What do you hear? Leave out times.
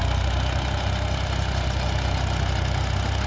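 Massey Ferguson 246 4WD tractor's diesel engine running steadily under load as it drives a rotavator through the soil, growing slightly fainter in the later part as it moves away.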